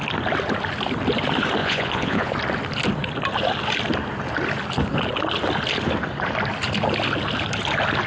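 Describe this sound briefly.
Water lapping and splashing against the hull of an inflatable kayak as it is paddled over small waves: a steady run of small, irregular splashes and drips.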